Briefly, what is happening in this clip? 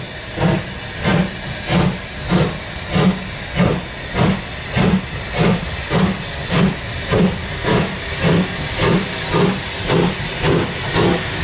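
Steam locomotive exhaust beats over a steady hiss of steam.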